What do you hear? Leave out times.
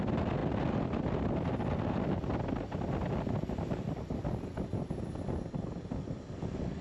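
Cummins diesel engine of a Peterbilt 389 dump truck heard by its chrome exhaust stacks.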